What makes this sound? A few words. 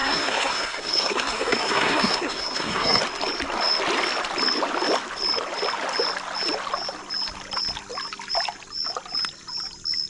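water splashing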